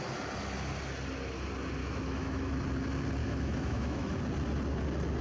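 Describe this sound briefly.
Heavy truck's diesel engine running loud and close.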